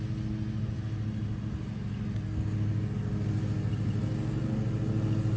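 Riding lawn mower's small engine running steadily with an even, rapid pulse, getting gradually louder.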